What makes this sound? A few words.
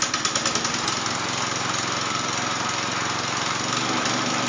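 grass chopper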